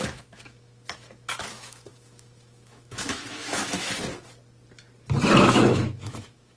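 Packing materials being handled: a white foam insert and plastic wrapping rustle and scrape in four separate bursts, the loudest about five seconds in, over a faint steady hum.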